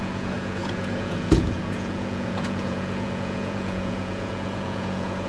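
Electric citrus juicer motor humming steadily, with one sharp knock about one and a half seconds in.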